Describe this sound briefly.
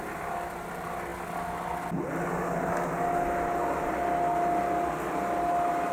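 Stepper motor driving a DIY CNC router's X-axis gantry through a reduction and rack-and-pinion, giving a steady whine of a few held tones as the carriage travels along its rail.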